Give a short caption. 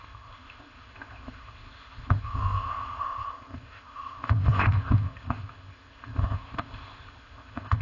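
Racing sailboat under way: a steady low rumble of wind and water along the hull. A few louder rushes, like spray or wave wash, come and go, with scattered sharp clicks and knocks.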